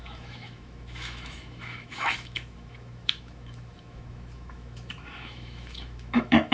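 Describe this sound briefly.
Close-miked eating: sucking and biting meat and sauce out of lemon-pepper snow crab shells.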